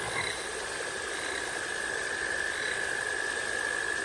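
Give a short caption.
Chorus of frogs calling: short croaks repeated in quick runs throughout.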